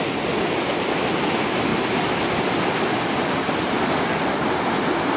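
Loud, steady rush of a powerful waterfall, its whitewater pouring and churning without a break.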